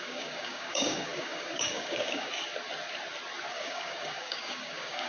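Knife and fork clinking against a glass plate while food is cut and eaten, with soft chewing sounds between. One sharp clink comes about half a second in, a lighter one a second later, and a faint one near the end.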